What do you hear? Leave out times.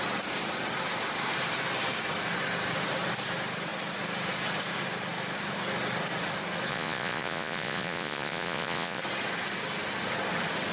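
Automatic alcohol pad packaging machine running steadily.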